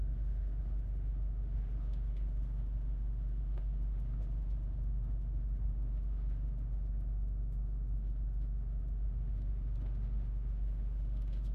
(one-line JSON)
{"title": "small round pool, Novigrad, Croatia - eavesdropping: flux", "date": "2012-09-10 23:38:00", "description": "round pool next to the sea; above the opening for seawater, small waves and engine of fishing boat - at night", "latitude": "45.31", "longitude": "13.56", "altitude": "3", "timezone": "Europe/Zagreb"}